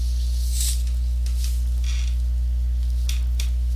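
A steady low hum, with a few faint brief rustles or clicks over it.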